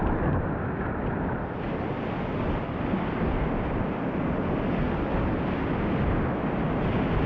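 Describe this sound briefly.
Whitewater of a steep alpine river rushing loudly, heard close up from a kayak in the rapids.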